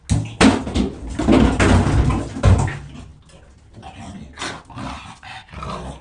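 A pug dashing about a small bathroom: loud scuffling and sharp knocks for about three seconds, then a string of short dog noises, two or three a second.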